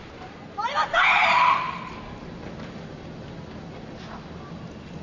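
A woman's single loud shout about half a second in, a karateka calling out the name of her kata, Oyadomari no Passai, which rings briefly in the arena. After it only the low, steady murmur of the hall remains.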